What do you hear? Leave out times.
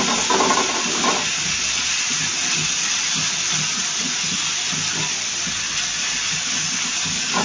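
Sliced onions and green chillies sizzling in hot oil in a frying pan, fried down for beresta (crisp fried onion), with a spatula scraping and stirring through them at intervals.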